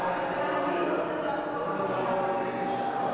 Muzej norosti, Museum des Wahnsinns, Trate, Slovenia - with clogs, walking the yellow colored hallway
Zgornja Velka, Slovenia, 20 June 2015